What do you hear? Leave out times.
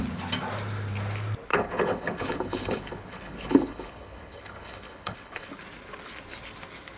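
Hand tools working rusted iron heater parts: scattered metallic clicks, taps and scrapes from a screwdriver bit on a seized bolt and a pin punch on a corroded fitting.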